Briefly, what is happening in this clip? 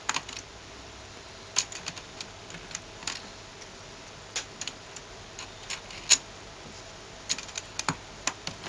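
Irregular small clicks and taps from a laptop being taken apart by hand: screws and small plastic and metal parts being worked loose and handled at the frame beside the keyboard.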